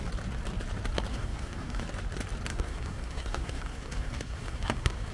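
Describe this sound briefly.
Steady rain with many irregular sharp taps of drops striking plastic sheeting.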